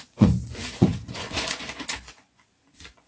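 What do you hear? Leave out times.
Handling noise as someone rummages through a bag of packaged products: rustling with a few soft knocks.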